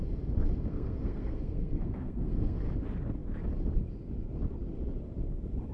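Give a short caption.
Airflow of a paraglider in flight buffeting an action camera's microphone.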